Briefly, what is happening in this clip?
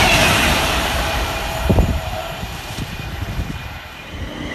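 Avanti West Coast Class 390 Pendolino electric train approaching at speed.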